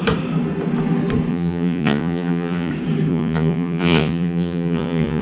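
Scattered light clicks and taps of small metal parts and a hex key being handled while a shooting rest's joystick mechanism is taken apart, about six separate clicks, the loudest about two seconds in. A steady low hum sits underneath.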